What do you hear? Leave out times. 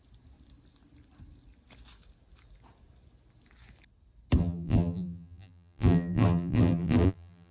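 Hard knocks with a brief metallic ring from the grinder's metal parts being worked during reassembly.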